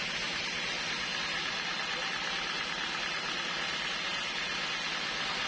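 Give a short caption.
Band sawmill running steadily at a constant pitch and level while idling, not yet cutting.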